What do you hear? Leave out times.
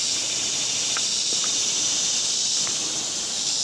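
Summer insects singing.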